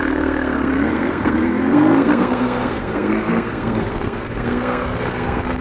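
Kawasaki KX450 dirt bike's single-cylinder four-stroke engine revving as the bike pulls away and rides on, its pitch rising and falling with the throttle.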